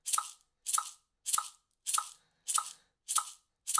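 A single maraca shaken in steady quarter notes at 100 beats per minute: seven even, crisp shakes, a little under two a second, each with a short metronome click on the beat.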